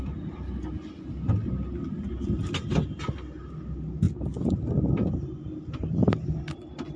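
Ropeway gondola cabin in motion: a steady low rumble with frequent rattling clicks and knocks from the cabin. A thin, steady high whine comes in near the end.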